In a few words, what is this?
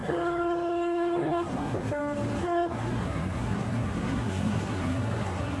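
diesel train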